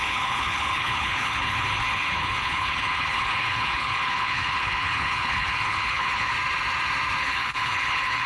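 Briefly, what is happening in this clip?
Steady electric whine and hum from the model railway stock on the layout.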